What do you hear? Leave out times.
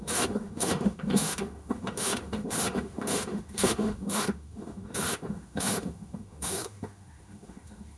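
A screwdriver turning a screw into the steel floor pan of a 1967 Mustang from underneath: metal rubbing and rasping.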